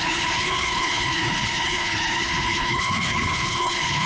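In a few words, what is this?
drone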